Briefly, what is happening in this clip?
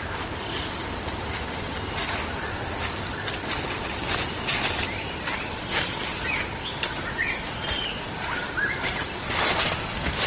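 Forest ambience.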